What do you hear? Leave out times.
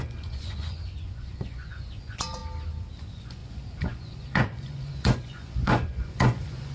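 Heavy meat cleaver chopping through bone-in poultry on a round wooden chopping board, in sharp single chops.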